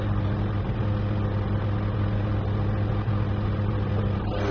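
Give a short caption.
Crane engine running steadily, heard from inside the operator's cab as the block is held and moved.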